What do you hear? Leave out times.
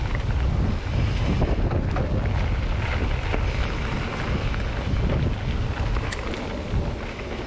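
Wind buffeting the action-camera microphone of a mountain bike riding a dirt forest trail, a steady low rumble with tyre noise and scattered small clicks and rattles from the bike over the ground.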